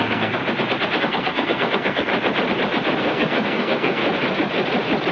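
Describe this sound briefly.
Bell 47 helicopter running on the ground, its rotor beating in a rapid, even chop.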